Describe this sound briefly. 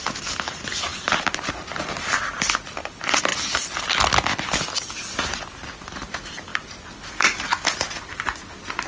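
Packaging being handled: irregular rustling, crinkling and tearing of paper and plastic, with a few sharp clicks.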